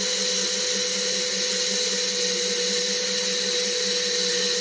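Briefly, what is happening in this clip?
DIY CNC lathe running steadily with a constant whine while sandpaper is held against the spinning 3D-printed metal part, adding a steady hiss of sanding.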